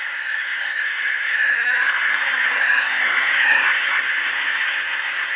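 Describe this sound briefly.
Onboard sound of a sport motorcycle's engine at speed under heavy wind rush on the camera's microphone.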